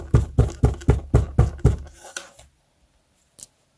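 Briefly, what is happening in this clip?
Bissell Lift-Off Revolution Turbo upright vacuum running.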